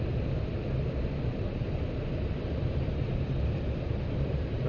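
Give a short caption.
Steady low rumble and rush of an Airbus A320 flight deck in flight on the descent, the airflow and engine noise holding an even level throughout.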